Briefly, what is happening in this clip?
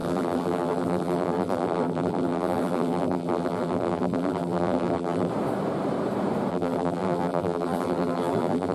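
Tohoku Shinkansen Hayabusa train rolling slowly along the platform as it comes in to stop: a steady rumble of wheels and running gear.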